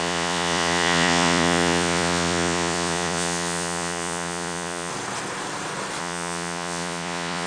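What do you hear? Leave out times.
Street traffic.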